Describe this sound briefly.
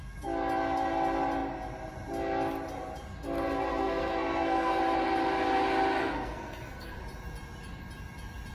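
A CSX GE ES44AH diesel locomotive's multi-chime air horn sounds for the road crossing as the train approaches.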